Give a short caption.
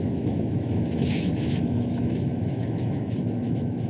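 Steady low hum of a ThyssenKrupp elevator cab travelling upward.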